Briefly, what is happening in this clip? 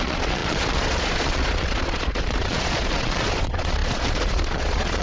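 Heavy wind buffeting the microphone of a moving vehicle, a loud steady rush with low rumbling, over the vehicle's running and road noise.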